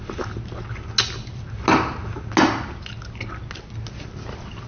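Someone eating from a ceramic plate with a metal fork, with quiet chewing and three sharp clicks of the fork on the plate, the first about a second in and the next two less than a second apart.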